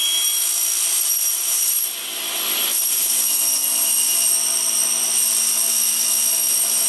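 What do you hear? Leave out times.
Old belt-driven table saw running.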